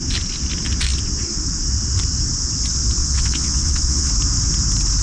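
Steady high insect chorus, with scattered faint small clicks from a treble hook being swapped on a crankbait's split ring with pliers.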